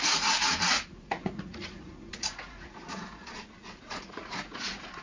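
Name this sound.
file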